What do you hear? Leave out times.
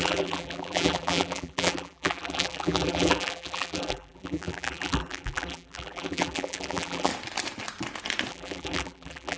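Plastic food packets crinkling and rustling as they are handled and packed into plastic storage bins, with sharp clicks and knocks.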